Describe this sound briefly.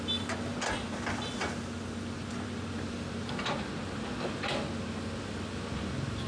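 A Caterpillar 320D hydraulic excavator's diesel engine running steadily as it works.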